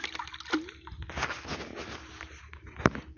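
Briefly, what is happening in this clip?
Shallow lagoon water splashing and sloshing among wet grass in irregular bursts.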